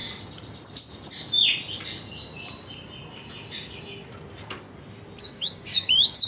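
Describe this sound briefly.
Caged male ultramarine grosbeak (azulão) singing.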